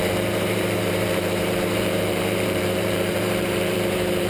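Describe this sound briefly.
Powered parachute's engine and propeller running steadily at cruise in flight, heard from the pilot's seat.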